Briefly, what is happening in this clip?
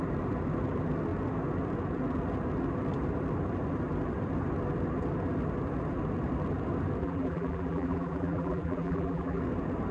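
Steady in-flight cabin noise of a jet airliner.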